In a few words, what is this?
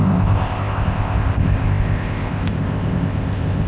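truck engine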